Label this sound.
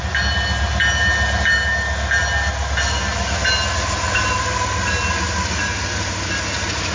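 freight train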